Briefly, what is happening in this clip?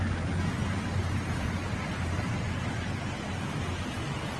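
Steady din of sawmill band saws running: a low motor hum under a continuous hiss of blades and wood.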